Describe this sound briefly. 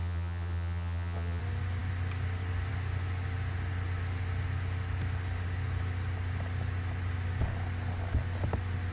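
A steady low computer hum.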